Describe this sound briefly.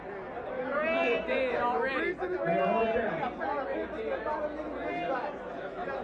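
Several men's voices chattering and calling out over one another, with no clear words.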